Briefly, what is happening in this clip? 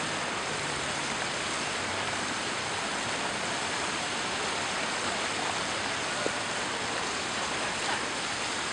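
Water jets of a large public fountain splashing steadily into its pool, an even rushing hiss.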